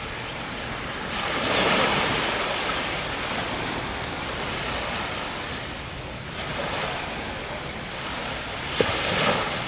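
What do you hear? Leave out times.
Sea water washing and splashing.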